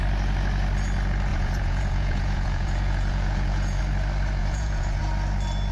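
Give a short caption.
Tractor engine running steadily under load while it pulls and drives a manure spreader whose beaters are throwing out manure.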